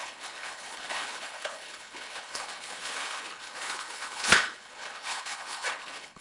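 Latex modelling balloons, a gray 260 and a white 5-inch round, rubbing and squeaking against each other and against the hands as they are twisted together, a steady scratchy crackle. A single sharp snap about four and a half seconds in.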